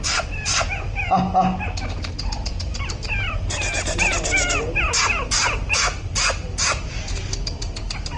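Person making repeated kissing and clicking sounds with the lips to call a Yorkshire terrier puppy, in two bunches, one near the start and another past the middle. Birds chirp between them.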